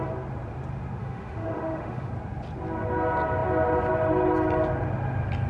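Passing train's locomotive horn sounding in long blasts. One blast fades just after the start, and the horn comes back about a second in, then again from about two and a half seconds in. A steady low rumble from the train runs underneath.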